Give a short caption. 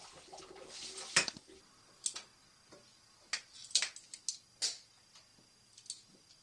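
Kitchen clatter: a utensil knocks and scrapes against a saucepan and plates.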